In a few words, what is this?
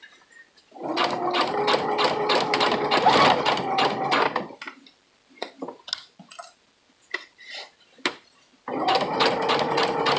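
sewing machine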